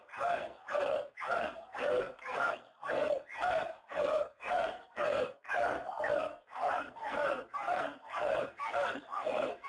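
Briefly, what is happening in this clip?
A crowd of men chanting in unison, one short repeated devotional phrase after another in a fast, steady rhythm with a brief break between each chant.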